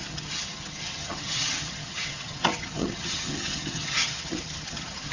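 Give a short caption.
Wooden spatula stirring a thick beef curry in a non-stick frying pan, with irregular scrapes and knocks against the pan over the simmering sauce.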